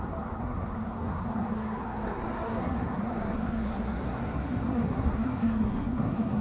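Quadcopter's electric motors and propellers buzzing steadily with a held pitch, growing louder as it flies in close and hovers.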